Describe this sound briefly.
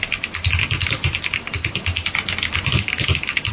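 Typing on a stock ASUS ROG Azoth 75% wireless mechanical keyboard.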